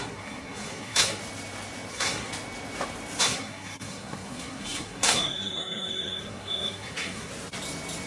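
Bakery workroom noise: irregular knocks and clatters of equipment being handled, about seven in all, over a steady machine hum.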